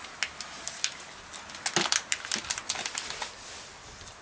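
A small plastic spice bag of caraway crinkling and crackling in the hand as it is pried open and tipped over the pot, in irregular sharp clicks that thin out after about three and a half seconds.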